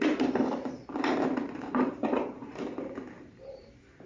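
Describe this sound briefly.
Hard ABS plastic helmet shell handled and pressed together by hand.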